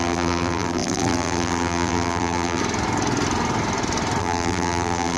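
Walk-behind tractor (motoblock) engine running steadily under load as the machine drives along a dirt track, heard close up from on board.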